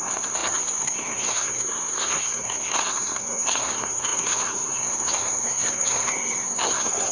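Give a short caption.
Insects chirring in one steady high-pitched drone.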